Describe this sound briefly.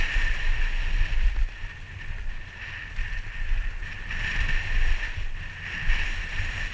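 Wind buffeting a helmet-mounted camera microphone while a mountain bike rides fast down a dirt forest trail, with tyre and trail rumble that surges and eases. A steady high whir comes and goes over it.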